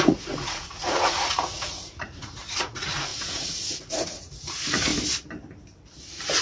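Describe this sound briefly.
Hands sliding and rubbing over a diamond painting canvas and its paper cover sheets.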